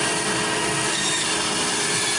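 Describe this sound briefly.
Electric meat band saw running steadily, its blade cutting through beef shank and bone into thick cross-section slices.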